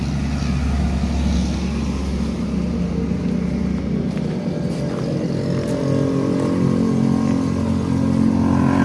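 A motor vehicle engine running steadily nearby, its hum growing a little louder near the end.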